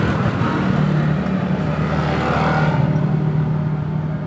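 Yamaha Mio J electric starter motor spinning its reduction gears on the exposed one-way starter gear, a steady mechanical whirr that fades slightly near the end. It is a test run after the starter's brush assembly was refitted the right way round, so it now turns forward instead of backward.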